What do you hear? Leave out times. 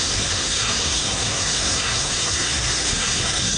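Steam locomotive hissing steam steadily, with a low rumble underneath, as it runs in toward the platform hauling carriages.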